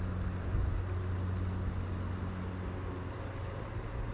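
Wind buffeting the microphone over flowing river water: a steady rushing noise with a strong low rumble.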